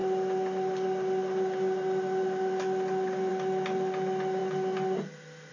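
Home-built CNC router running with a steady, even whine of several tones as its head travels. It cuts off abruptly about five seconds in as the job finishes.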